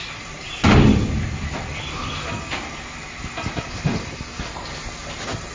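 A top-loading washing machine's lid shuts with a click and then a loud thump about a second in. Under it runs the steady high hiss of water flowing through a running SpectraPure RODI (reverse osmosis/deionisation) filter unit.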